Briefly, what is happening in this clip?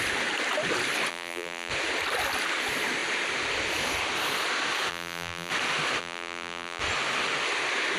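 Shallow river water running steadily over rocks, an even rushing hiss, with a few brief louder noises now and then.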